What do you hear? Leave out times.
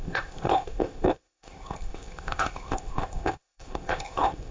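Close-miked crisp crunching and chewing of a crunchy white dessert, with rapid crackling bites in runs broken by short pauses.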